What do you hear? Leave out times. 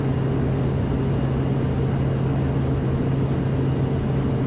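Steady in-flight drone of a Kodiak 100's turboprop engine and propeller, a low hum with a thin high whine over it.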